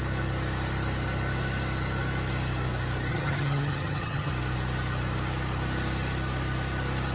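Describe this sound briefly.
ATV engine running steadily as the quad is ridden at a slow, even pace along a dirt trail.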